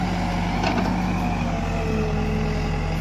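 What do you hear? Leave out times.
Diesel engine of an Escorts Digmax backhoe loader running steadily while the backhoe arm digs and loads soil, its pitch shifting a little as the load changes. A few short sharp knocks sound over it.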